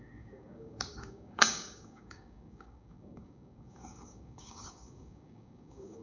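Sharp small clicks of steel screwdriver bits being handled in the tray of a Xiaomi Mijia Wiha 24-in-1 precision screwdriver set, one much louder click about a second in, followed by a faint scraping as the case is moved.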